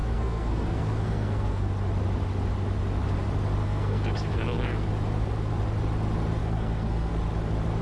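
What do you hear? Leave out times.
A Cessna 172SP's four-cylinder Lycoming engine droning steadily in the cabin on final approach, its pitch shifting down and up a few times as power is adjusted.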